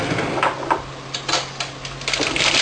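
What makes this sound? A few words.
plastic packet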